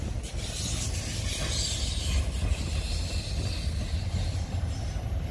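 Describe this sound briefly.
Double-stack container well cars of an intermodal freight train rolling past: a steady low rumble of steel wheels on the rails. Thin high wheel squeals come and go a few times.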